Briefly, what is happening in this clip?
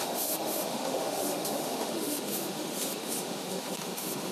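Sidewalk chalk scraping on asphalt as circles are drawn, faint, with many small clicks.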